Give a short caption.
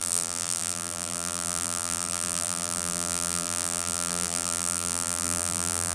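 Pressure washer running steadily with a constant whine and hum, its jet hissing as it rinses a car's engine bay.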